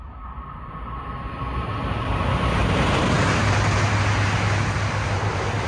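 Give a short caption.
Coupled E5 and E6 series Shinkansen passing through a station at high speed without stopping.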